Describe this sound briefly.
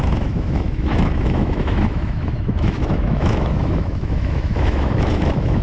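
Wind buffeting the microphone of a mountain bike's handlebar camera on a fast descent, with the knobby tyres crunching over loose gravel and stones and the bike rattling on the rough trail.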